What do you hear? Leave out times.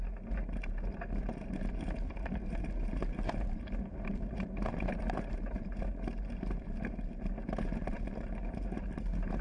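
Mountain bike rolling fast over a stony singletrack, heard from a bike- or rider-mounted camera: a steady rumble of wind and tyre noise, with frequent small rattles and knocks from the bike over the stones.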